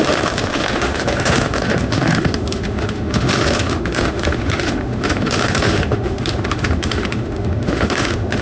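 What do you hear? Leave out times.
Plastic snack bag crinkling and crackling in irregular bursts as it is handled and torn open by hand.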